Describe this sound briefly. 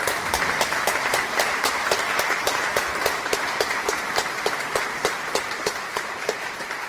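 Audience applauding.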